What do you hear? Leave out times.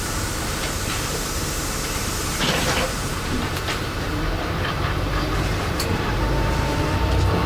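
Inside a LiAZ-5292 city bus underway.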